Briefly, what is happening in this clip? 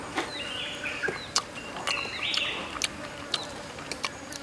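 Close-up chewing of grilled frog: scattered sharp clicks and smacks from the mouth.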